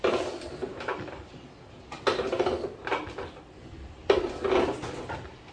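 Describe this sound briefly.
Egg-grading machine running with eggs on its conveyor.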